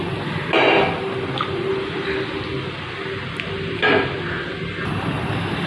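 A spatula stirring curry in a black cooking pot, with two clatters of the spatula against the pot, about half a second in and about three and a half seconds in, over a faint steady background.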